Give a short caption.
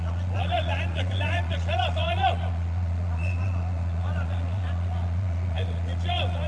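Players shouting and calling out during an amateur football match, over a steady low hum, with a few sharp knocks.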